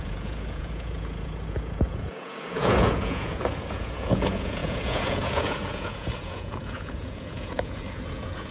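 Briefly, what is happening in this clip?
Mahindra Thar running while driven off-road in four-wheel drive, a steady engine and road rumble.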